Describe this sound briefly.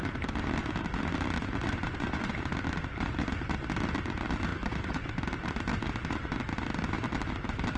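Aerial fireworks in a dense, continuous barrage: many shells bursting at once with rapid cracks and low booms and no break between them, the grand finale of the show.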